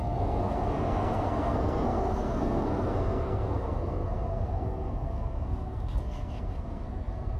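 High Speed Train (InterCity 125) pulling out, its rear Class 43 diesel power car running past close and then drawing away. The engine and wheel noise is loudest about one and a half to three and a half seconds in, then eases off.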